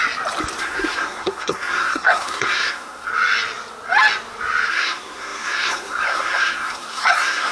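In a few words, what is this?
goose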